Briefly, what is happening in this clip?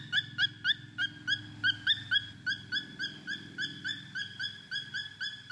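Cockatiel calling.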